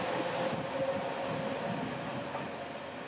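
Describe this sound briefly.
JR Kyushu's Aru Ressha, a diesel railcar train, moving off and running past close by.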